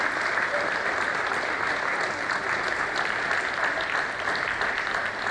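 Audience applauding: dense, steady clapping from a large crowd.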